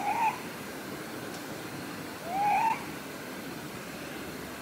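Domestic cat meowing: short rising meows, each about half a second long, repeating about every two and a half seconds.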